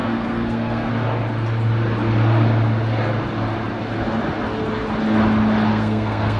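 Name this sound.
floatplane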